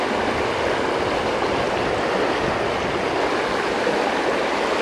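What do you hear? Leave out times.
A small creek running over shallow riffles: a steady, even rushing of water with no breaks.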